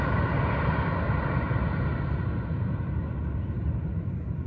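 Jet airliner on landing approach passing low overhead: a steady low rumble of its engines with a whine on top that fades as it moves away.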